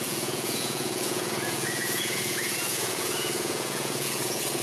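Engine running steadily: a low hum with a fast, even pulse. A few faint high chirps come about two seconds in.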